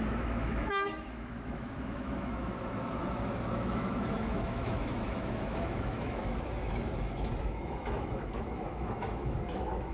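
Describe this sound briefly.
Huwei Sugar Factory narrow-gauge sugarcane train sounding its horn.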